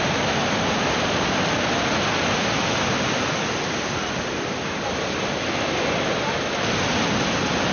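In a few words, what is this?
ocean surf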